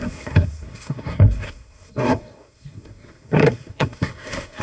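Wooden panels of a camper van's bed platform being handled and set down: a string of knocks and thumps, the loudest about a second in, with short stretches of rubbing and shuffling between them.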